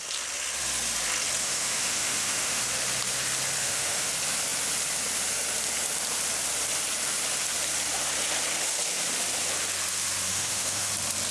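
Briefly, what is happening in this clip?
Land Rover Discovery's engine working off-road, its revs dropping and climbing again several times, over a steady hiss.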